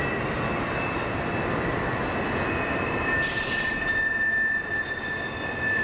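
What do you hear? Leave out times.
Freight cars rolling past on a sharp curve, their wheels squealing against the rail in several high, shifting tones over the steady rumble of the train: flange squeal from the curve.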